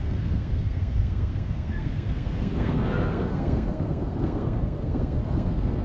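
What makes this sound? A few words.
ocean waves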